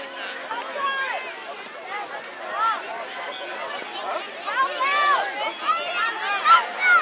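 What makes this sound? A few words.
crowd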